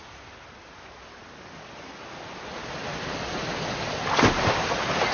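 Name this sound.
rushing noise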